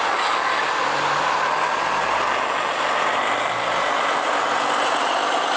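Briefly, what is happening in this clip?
Radio-controlled scale MAN tipper truck driving over sand, a steady mechanical running sound that holds the same level without breaks.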